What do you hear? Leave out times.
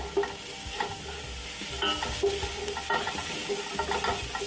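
Chopped onion, spring onion and garlic frying lightly in a little oil in a pot while a wooden spoon stirs and scrapes them, with scattered small clicks of the spoon on the pan.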